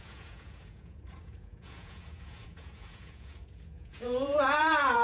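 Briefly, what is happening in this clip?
Rustling of plastic parts bags and paper as hardware is sorted.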